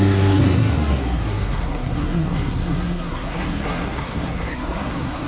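Subaru Impreza S-GT's turbocharged 2.0-litre flat-four exhaust note: the engine is held at raised revs, then is let go about half a second in, the pitch falling back to a steady idle.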